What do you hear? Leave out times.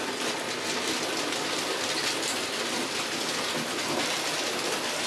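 Märklin HO-scale model trains running on the layout's track: a steady rolling rattle of small metal wheels over rail joints and points.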